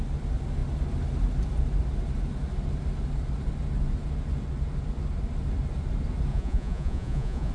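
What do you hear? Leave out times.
1951 Packard 200's 288 straight-eight engine running steadily at cruising speed, heard from inside the cabin with low road rumble.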